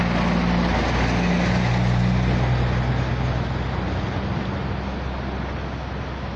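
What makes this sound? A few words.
vehicle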